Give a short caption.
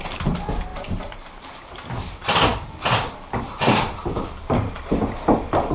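Footsteps thudding on wooden stairs and floorboards.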